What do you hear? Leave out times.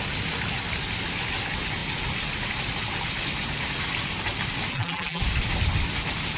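A steady, even hiss like light rain.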